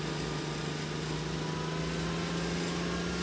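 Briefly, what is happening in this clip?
Saurer SPz A1 armoured personnel carrier's diesel engine running under load while driving, its revs rising and falling.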